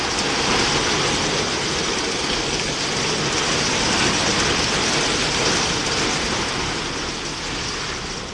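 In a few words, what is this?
car wash brushes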